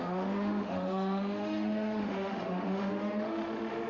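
Two drift cars sliding in tandem, their engines held at high revs with the pitch dipping and climbing as the throttle is worked, over a steady hiss of tyre noise.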